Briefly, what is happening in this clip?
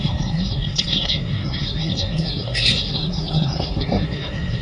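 Young chicks peeping.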